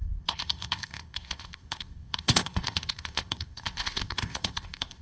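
Rapid, irregular clicks and taps, several a second, over a steady low hum; they start about a quarter of half a second in.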